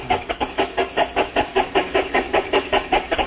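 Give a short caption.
Recorded example of loudspeaker air noise.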